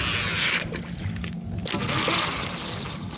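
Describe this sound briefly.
Baitcasting reel during a cast.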